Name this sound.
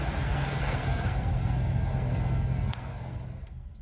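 car engine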